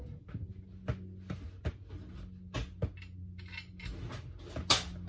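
Metal hand tools clinking and clattering on a workbench as they are picked up and handled: a string of irregular clicks and knocks, with one sharp, loudest clank near the end. A steady low hum runs underneath.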